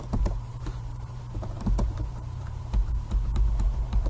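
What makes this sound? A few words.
computer keyboard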